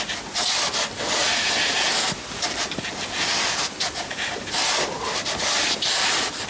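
A flat watercolour brush rubbing across watercolour paper in several separate strokes, each a soft hiss of bristles on paper.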